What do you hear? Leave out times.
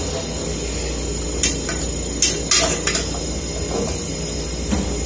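A fork and metal cookware clinking: a few soft knocks.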